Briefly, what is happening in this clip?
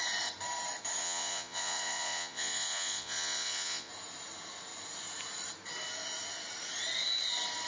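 The soundtrack of a video played back through loudspeakers: a high-pitched whirring hiss with steady tones and a few gliding notes.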